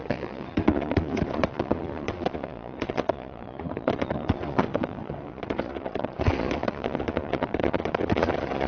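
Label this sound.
firecracker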